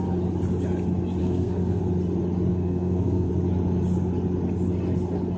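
Cabin drone of a Bombardier Q400 Dash 8's two Pratt & Whitney PW150A turboprops and six-bladed propellers in flight, heard from a window seat: a loud, steady low hum that holds even throughout.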